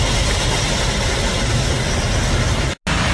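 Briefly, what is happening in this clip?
Steady heavy rain pouring down in a hailstorm.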